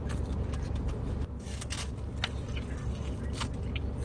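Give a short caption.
Close-up eating sounds: bites into a large burrito and chewing, heard as scattered small wet clicks and crackles. Under them is a steady low hum in the car's cabin.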